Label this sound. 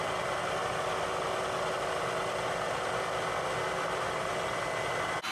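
milling machine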